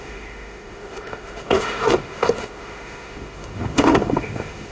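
Plastic engine cover of a VW 2.0 TDI being gripped and pulled off by hand: a few short knocks, then a louder pop just after four seconds in.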